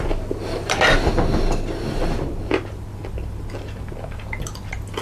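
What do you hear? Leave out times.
Ale poured from a bottle into a stemmed beer glass, amid light clinks and knocks of glass and tableware.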